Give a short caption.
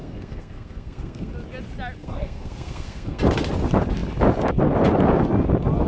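Wind rumbling on the camera microphone while skiing.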